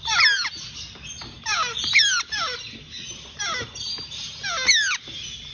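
Young African grey parrot chicks calling: a string of high squeaky calls, each falling steeply in pitch, coming about once or twice a second.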